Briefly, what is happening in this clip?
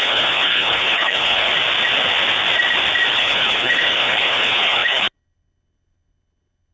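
Heavy rain falling steadily, a dense hiss with many irregular sharp drop impacts.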